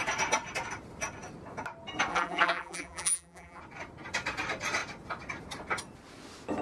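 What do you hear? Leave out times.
Steel parts of a wood lathe's long tool rest being handled and fitted: the arm scraping and sliding on the lathe bed and the tool-rest post clanking into its holder. The clanks and scrapes come in irregular bursts with pauses between them.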